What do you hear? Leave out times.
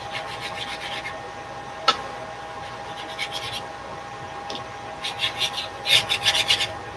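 Watercolor brush scrubbing wet paint across watercolor paper in several runs of short, quick strokes, with two sharp taps in between.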